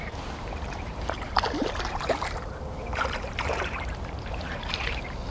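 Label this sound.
water splashing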